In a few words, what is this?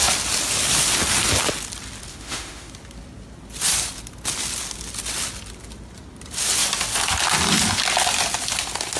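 packing paper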